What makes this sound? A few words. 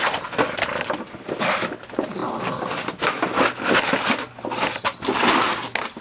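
plastic jug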